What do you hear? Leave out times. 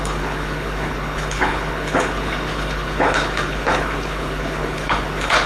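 Irregular clicks from a computer mouse and keyboard, about nine in all.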